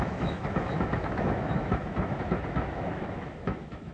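Train running on track, its wheels clattering over rail joints: an uneven run of clicks over a low rumble, fading away near the end.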